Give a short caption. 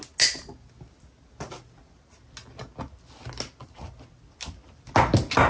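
Hands twisting a pipe cleaner around a wire wreath frame: scattered light clicks and rustles of burlap and wire.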